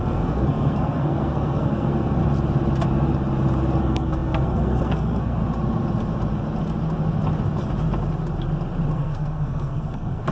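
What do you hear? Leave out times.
Car engine and tyre noise heard from inside the cabin while driving on a paved road.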